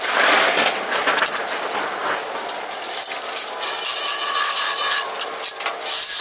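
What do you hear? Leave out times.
Thin sheet steel being slid, shuffled and handled on a steel bench.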